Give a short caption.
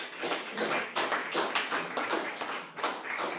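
Audience applauding.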